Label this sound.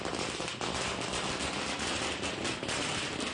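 firecracker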